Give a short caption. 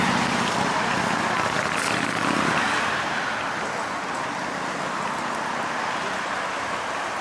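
City street traffic at an intersection: a steady hum of passing cars.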